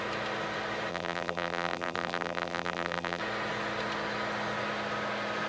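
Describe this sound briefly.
H.E.S. 20-inch metal lathe running with no cut: a steady low hum with several faint whining gear tones over it.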